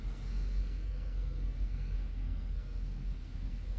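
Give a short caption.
A car being driven, with a steady low rumble of engine and road noise.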